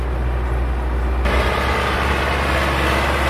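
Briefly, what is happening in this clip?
Belarus 820 tractor's four-cylinder diesel engine running steadily under load while pulling a plough through soil.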